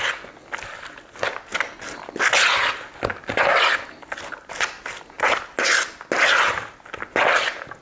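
Shredded cabbage coleslaw being stirred and folded in a large mixing bowl, a utensil working through it in a series of irregular short strokes.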